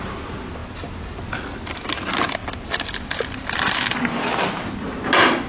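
Rustling and crinkling with several sharp knocks, the noise of a glass tumbler being taken off a shelf in a small shed and carried across a concrete floor.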